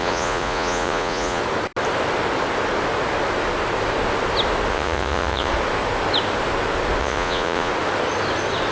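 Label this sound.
flowing water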